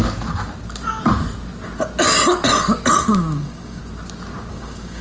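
A person coughing, about three coughs in quick succession around the middle, the last trailing off in a falling voiced sound.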